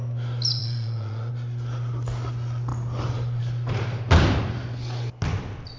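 Basketball being played on a gym court: a short high squeak about half a second in, then one loud thump of the ball about four seconds in, over a steady low hum.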